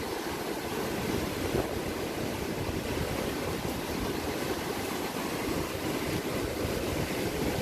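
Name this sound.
water splashing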